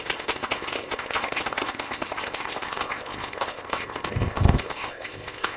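Audience clapping after a brass band and majorette performance has ended, with people talking among the clapping. There is a short low bump about four and a half seconds in.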